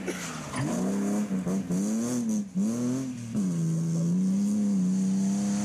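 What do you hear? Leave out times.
Rally car engine at high revs.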